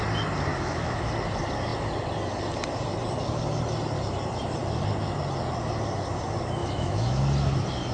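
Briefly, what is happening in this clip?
Boeing 737 airliner's jet engines heard from a distance on approach and landing.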